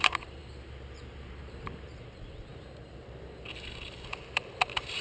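Irregular sharp clicks and snaps: a double click just after the start, a single one about one and a half seconds in, and a quick cluster of them with light rustling in the last two seconds.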